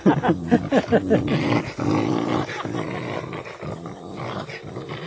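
A dog growling in play while tugging on a toy in a game of tug-of-war.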